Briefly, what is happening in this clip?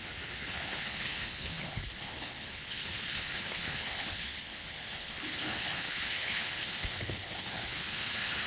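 Raw pork tenderloin rolls on wooden skewers sizzling on a preheated cast-iron griddle plate.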